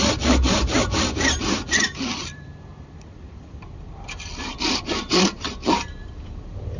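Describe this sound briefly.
Hand saw cutting through wood in quick, even back-and-forth strokes, in three runs with short pauses between them.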